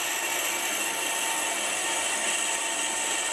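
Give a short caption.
Metal lathe running while a twist drill bores the centre of a steel flywheel blank.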